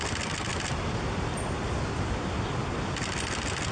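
Two bursts of rapid camera shutter clicks, about a dozen a second from a camera shooting in continuous mode: the first lasts about a second, the second starts about three seconds in.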